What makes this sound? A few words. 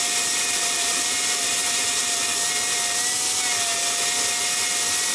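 angle grinder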